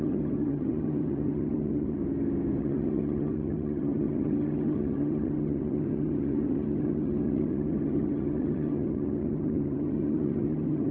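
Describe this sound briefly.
Class 31 diesel locomotive's English Electric V12 engine running steadily as the locomotive moves slowly on its own without a train, a constant deep hum that neither rises nor falls.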